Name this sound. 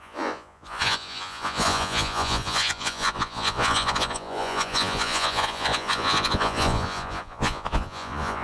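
handling noise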